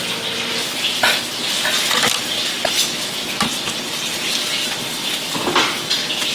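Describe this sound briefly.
Plastic food tubs and trays clicking and knocking as they are handled.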